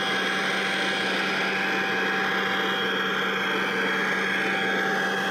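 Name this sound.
RC machine motor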